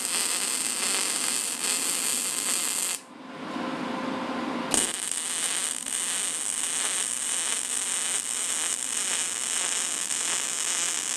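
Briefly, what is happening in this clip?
Wire-feed welder arc crackling steadily as a bead is run joining a steel pipe column to its top plate, in two runs.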